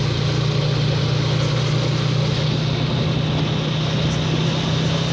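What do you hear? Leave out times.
Motorcycle engine of a tricycle running steadily at an even pitch, heard from inside its sidecar.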